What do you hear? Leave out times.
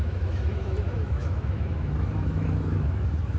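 A nitro drag-racing engine idling steadily during its warm-up, heard muffled as a deep, even hum.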